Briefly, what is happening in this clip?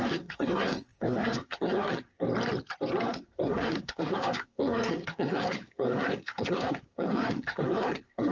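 Brastemp 15 kg top-load washer agitating a full load in its wash water.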